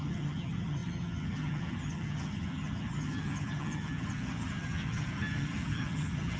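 Wind rumbling steadily on the microphone, with faint, short bird chirps here and there.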